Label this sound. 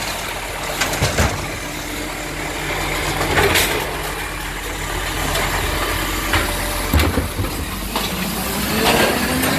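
garbage truck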